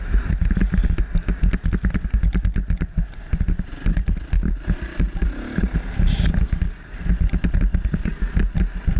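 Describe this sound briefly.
Trail motorcycle ridden along a rough dirt track, heard from on the bike: its engine runs under a loud, choppy low rumble that rises and falls unevenly the whole time.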